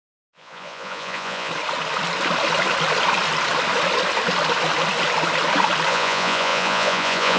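Shallow woodland brook running over a stony bed, a steady babble of water that fades in about half a second in.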